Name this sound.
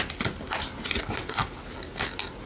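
plastic bag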